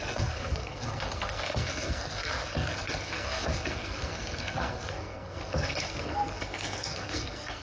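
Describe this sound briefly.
Century-old hand-cranked Alexanderwerk meat grinder being turned, mincing chopped raw vegetables, with wet grinding noise and irregular clicks of the crank and screw.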